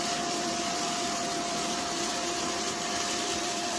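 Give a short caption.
Vacuum cleaner running steadily with a constant tone over its rushing airflow as its floor head picks up dirt from a tile floor.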